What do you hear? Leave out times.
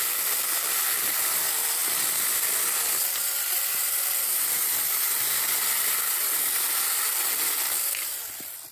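Worx WG324E 20V cordless pruning chainsaw cutting through a thin tree trunk, its electric motor and chain running steadily under load.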